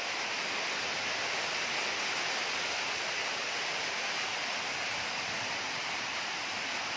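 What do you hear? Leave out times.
Heavy thunderstorm rain pouring down with strong wind.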